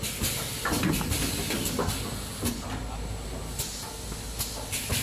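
Automatic six-roll kitchen towel bundle packing machine running: a steady mechanical hum with irregular clacks and knocks from its mechanism.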